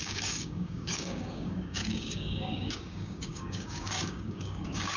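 A handful of short, faint clicks and light scrapes of metal kitchen tongs against a wire-mesh frying strainer, as fried fish fingers are picked off it and set down on tissue paper.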